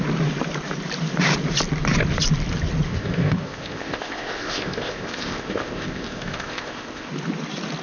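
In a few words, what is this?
wind and water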